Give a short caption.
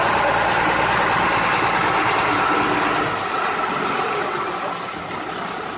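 Boat engine running steadily under way, with the hiss of water rushing past the hull.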